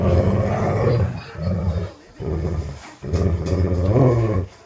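Dogs growling while play-fighting: four long growls with short breaks between them.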